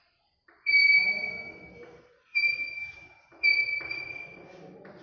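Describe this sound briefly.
Chalk squeaking on a blackboard while drawing.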